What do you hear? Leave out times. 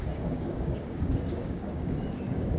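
Thunder rumbling over steady rain.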